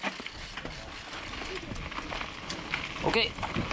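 A Rose Soul Fire mountain bike rolling along a dirt trail: steady tyre noise on the dirt, with light clicks and rattles from the bike.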